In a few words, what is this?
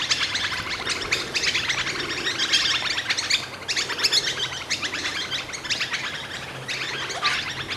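birds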